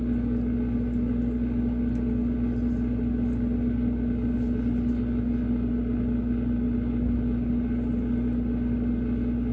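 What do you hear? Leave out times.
A steady, unchanging machine hum with a pitched drone and a low rumble beneath it.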